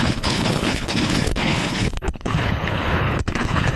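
A large bunch of firecrackers going off together in a rapid, unbroken string of loud bangs and crackles. The sound briefly cuts out about two seconds in.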